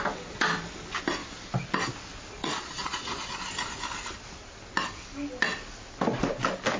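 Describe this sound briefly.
Metal spoon and whisk stirring and scraping in a small frying pan and a plastic mixing bowl, with many quick clinks of metal against the pan and bowl.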